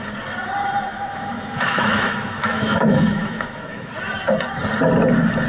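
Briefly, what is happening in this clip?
Ice hockey play on a rink: skate blades scraping the ice and sticks and puck clacking.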